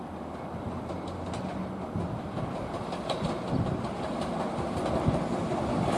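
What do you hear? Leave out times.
Two-car Joshin Electric Railway 700 series electric train (former JR 107 series) running past with its wheels clacking over the rail joints.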